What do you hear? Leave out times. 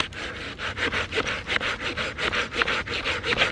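Small folding pruning saw cutting through a thick hardwood limb by hand.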